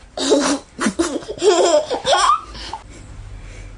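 Laughter in several bursts over the first three seconds, with quick rises in pitch, followed by a faint low hum.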